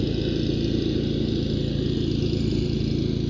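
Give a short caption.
A steady, low, engine-like mechanical hum, growing slowly quieter.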